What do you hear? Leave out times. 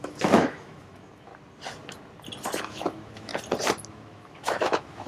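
Irregular crunching footsteps on dry dirt and leaf debris.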